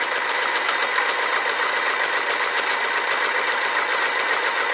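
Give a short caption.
Electric household sewing machine running continuously while it stitches a one-step automatic buttonhole through its buttonhole foot: a steady motor whine over rapid needle strokes.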